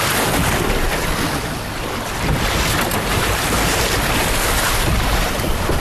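Water rushing and splashing along the hull of a small wooden sailing skiff as it drives through chop, in repeated surges, with wind buffeting the microphone; the wind rumble is heaviest near the end.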